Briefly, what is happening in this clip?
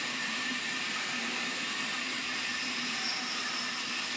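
Horizontal band sawmill running, its blade sawing lengthwise through a large log: a steady, unchanging machine noise with a few held tones over an even hiss.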